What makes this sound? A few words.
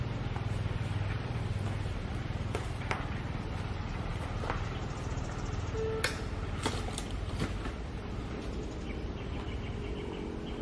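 ambient noise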